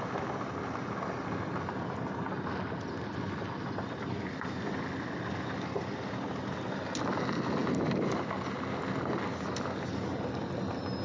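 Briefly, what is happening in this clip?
Vehicle driving slowly on a gravel road, heard from inside the cab.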